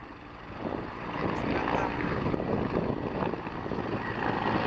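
Firefighting helicopter flying, its rotor and engine a steady, noisy drone that grows louder about a second in.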